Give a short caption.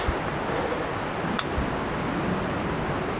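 Two brief sharp clicks.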